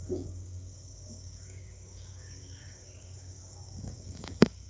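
Mantled howler monkey giving short, low grunts, a reassuring contact call to the rest of its troop, the strongest about a third of a second in, with a few fainter ones after. Insects keep up a steady high-pitched drone, and a single sharp click about four and a half seconds in is the loudest sound.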